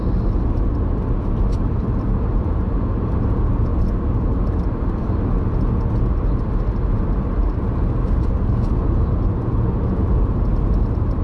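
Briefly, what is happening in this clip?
Road noise inside a car's cabin at a steady cruise of about 45–50 mph: a deep, even rumble of tyres and engine that holds steady throughout.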